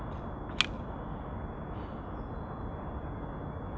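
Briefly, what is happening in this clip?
Outdoor ambience: a steady hiss and rumble like light wind on the microphone, under a faint steady high tone.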